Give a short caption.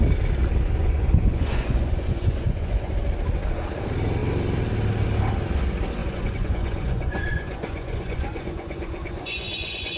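A motorcycle ridden along a road.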